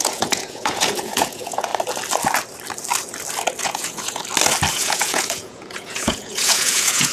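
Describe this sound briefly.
Shrink-wrap on a trading-card box being slit with a box cutter and peeled off: irregular crinkling and crackling of the plastic film.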